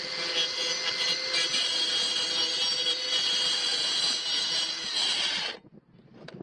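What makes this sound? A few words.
circular saw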